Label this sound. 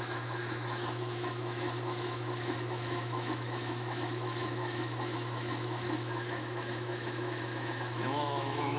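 ice machine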